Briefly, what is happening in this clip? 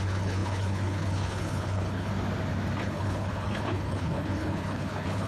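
Komatsu PC200 crawler excavator's six-cylinder diesel engine running steadily under load while the boom and arm move, a constant low drone with higher tones that rise and fall slightly.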